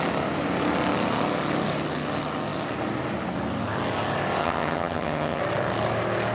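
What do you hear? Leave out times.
A pack of Ford Crown Victoria stock cars racing on a dirt track, several V8 engines revving up and down over each other.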